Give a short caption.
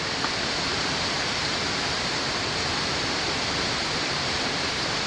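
Steady rush of water from a rainforest waterfall or creek.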